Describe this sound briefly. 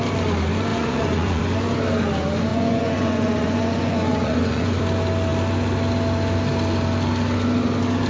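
A heavy machine's engine running steadily, heard from inside the operator's cab.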